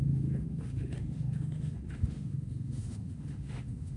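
A low, steady engine-like rumble, with a single short knock about two seconds in.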